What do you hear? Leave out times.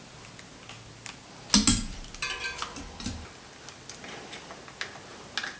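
Small clicks and taps of a bicycle brake cable and handlebar brake lever being handled as the cable is threaded into the lever.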